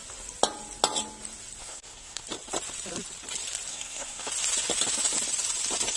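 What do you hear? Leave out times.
Frying food sizzling in hot oil in a wok while a perforated steel spoon stirs and scrapes the pan.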